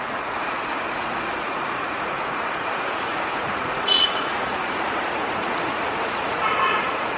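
Steady running noise of a passenger train moving away along the track, mixed with city traffic noise. Two short horn toots cut through it, one about three and a half seconds in and a slightly longer one about six and a half seconds in.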